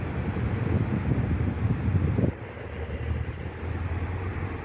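Water spilling over a concrete dam spillway, a steady rushing, with wind buffeting the microphone that drops off suddenly about halfway through.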